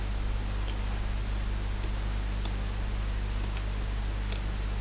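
A handful of sharp computer-mouse clicks, about a second apart, over a steady low electrical hum and hiss from the recording microphone.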